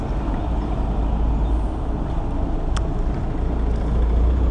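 Steady low outdoor rumble with a sharp single click about three seconds in.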